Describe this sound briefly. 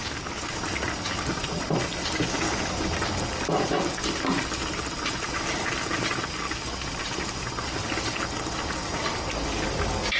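Tongs clicking and knocking against a large cooking pot as lamb shanks are turned over one at a time.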